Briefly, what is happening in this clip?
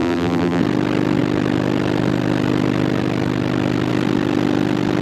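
Machinery of a scrap metal shredding and recycling line running: a loud, steady mechanical drone with a few held hum pitches.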